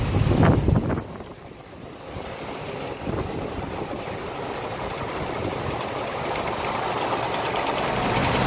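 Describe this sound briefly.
Wind on the microphone over the running noise of heavy vehicles in a truck yard.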